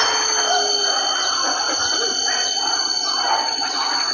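Tropical forest ambience: a steady high-pitched insect drone with a few faint bird chirps.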